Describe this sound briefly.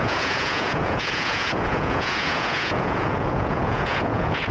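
Wind rushing over an onboard camera on an E-flite Habu STS jet, with the thin whine of its 70mm electric ducted fan, as the model flies low and lands.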